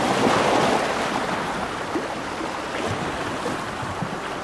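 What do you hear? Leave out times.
Ocean waves.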